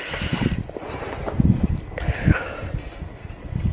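A metal field gate being handled and swung shut, with rustling and irregular low knocks and a light click about two seconds in.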